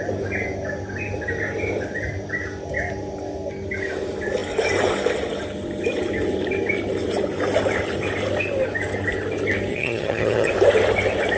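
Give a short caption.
Many small birds chirping in quick, repeated short notes.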